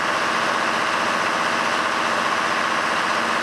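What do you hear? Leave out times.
Steady hum of a stationary diesel-hauled passenger train, its diesel engine idling.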